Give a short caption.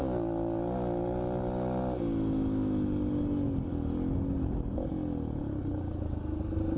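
Dirt bike engine running under way, heard from on the bike.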